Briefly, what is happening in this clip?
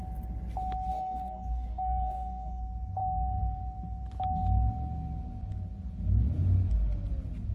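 Chevy Silverado 5.3-litre V8 running on its stock single exhaust, a low steady rumble heard from inside the cab.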